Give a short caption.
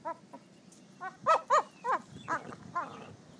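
A dog's play vocalisations, its "monkey sounds".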